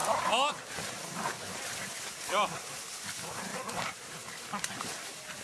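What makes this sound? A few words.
dog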